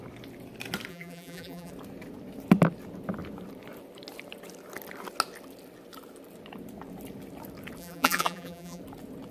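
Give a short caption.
Husky chewing raw chicken.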